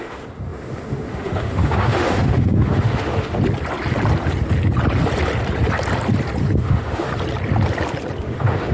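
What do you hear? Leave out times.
Water sloshing and splashing around legs wading through thigh-deep water, in uneven surges with each stride, over a steady low rumble of wind on the microphone.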